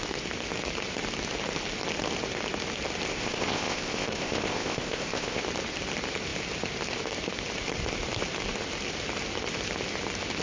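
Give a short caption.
Steady rain, an even hiss with many separate drops landing in sharp ticks.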